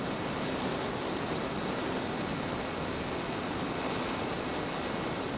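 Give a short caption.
Radian motor-glider's electric motor and propeller running steadily with a high whine, over heavy wind rush at the airframe-mounted camera.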